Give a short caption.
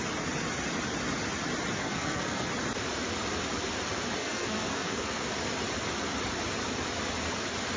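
Small waterfall cascading over rock ledges into a pool, a steady rushing of falling water.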